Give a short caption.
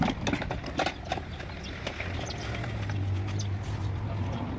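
Metal clanks and knocks from a heavy tractor hydraulic lift housing being handled and lifted into place.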